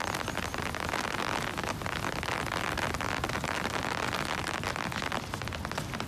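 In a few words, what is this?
hail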